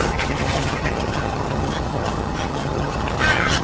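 Central Asian shepherd puppies wrestling in snow: soft scuffling with scattered low thumps. A short, high, squeaky call comes about three and a half seconds in.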